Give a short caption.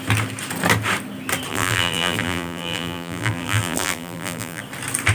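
Faceted beads clicking against one another as a beaded panel is handled and new beads are strung onto the thread: irregular small clicks and clatters of varying loudness.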